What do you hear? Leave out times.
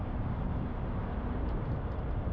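Steady engine hum of a sportfishing boat over a constant rush of noise.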